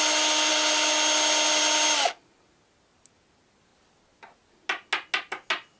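Cordless drill with a glass bit running at a steady pitch against a glass test tube, then stopping suddenly about two and a half seconds in. Near the end, a quick run of about nine short sounds as the tube is handled.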